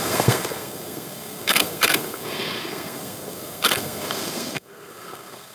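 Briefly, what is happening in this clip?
Camera shutter clicks.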